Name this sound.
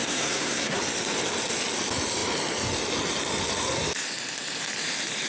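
frying food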